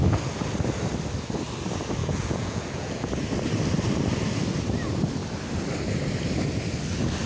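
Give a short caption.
Small surf waves breaking and washing up the sand, with wind buffeting the microphone.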